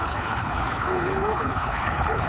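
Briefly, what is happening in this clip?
Indistinct voices of people talking in the background, over a steady distant drone that slowly grows louder.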